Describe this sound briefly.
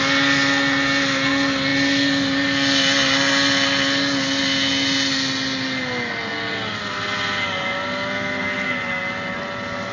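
Small racing hydroplane's engine running hard across the water.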